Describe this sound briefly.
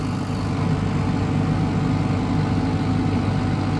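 Steady machine hum with a constant mid-pitched whine over it, from a laser cutting machine and its equipment running in the workshop.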